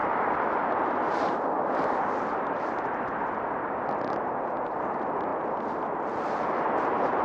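Wind buffeting the camera's microphone while riding an electric unicycle on a windy day: a steady, dense rush of noise with no breaks.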